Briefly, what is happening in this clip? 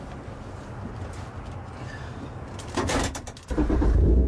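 BMW E36 325is straight-six engine starting.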